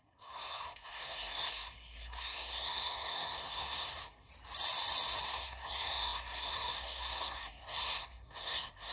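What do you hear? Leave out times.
WPL B-1 1/16-scale RC military truck's electric motor and gearbox whirring as it crawls over block paving. It grows louder as it approaches.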